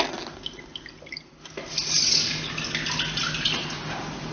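Water dripping and splashing in a kitchen sink as goalkeeper gloves are washed and worked by hand, with a steadier splashing from about two seconds in.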